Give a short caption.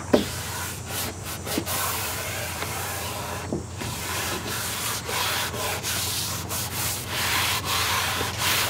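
Hands rubbing and pressing a sheet of paper-backed wood veneer down onto a wooden drawer front: a run of repeated dry rubbing strokes of skin and paper on wood.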